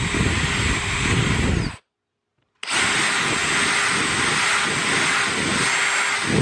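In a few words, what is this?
drill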